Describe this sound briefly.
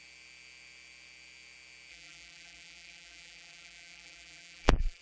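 Steady electrical mains hum on the audio feed.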